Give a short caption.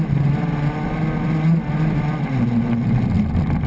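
A KTM 250 SX two-stroke single-cylinder engine in a crosskart, heard onboard at racing revs. The engine pitch drops sharply several times, about five, and climbs back up each time.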